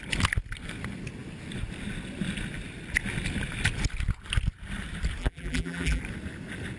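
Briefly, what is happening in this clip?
River rapid water rushing and splashing right at the camera's microphone, steady but choppy, with a swimmer held in the current. The sound cuts out for an instant several times.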